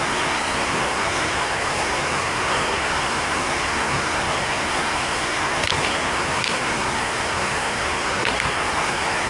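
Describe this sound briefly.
Steady rain falling, an even hiss.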